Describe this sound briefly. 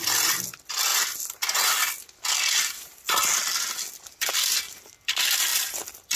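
Rake scraping through crushed-stone track ballast.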